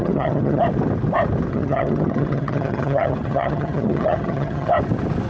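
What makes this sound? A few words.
dog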